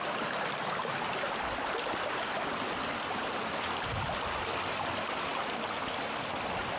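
Shallow creek water running and babbling over rocks, a steady rushing sound.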